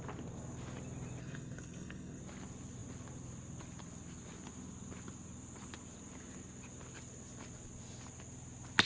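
Insects calling in a steady, even high-pitched chorus, with faint scattered ticks and one sharp knock near the end.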